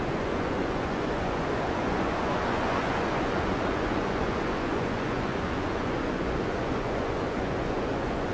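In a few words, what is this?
storm sea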